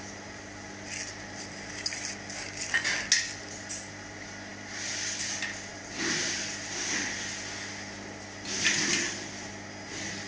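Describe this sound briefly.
Steady low electrical hum from a running laser welding and cleaning machine, with irregular metallic clinks and knocks from handling the handheld laser torch and its nozzle.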